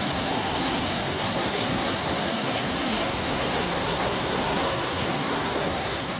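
Hot-air balloon propane burner firing: a loud, steady rush of flame that does not let up.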